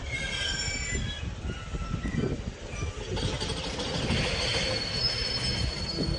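Container flat wagons of a freight train rolling past, their steel wheels giving a steady low rumble on the rails. Short high-pitched wheel squeals come about half a second in, and a steady high squeal begins about four and a half seconds in.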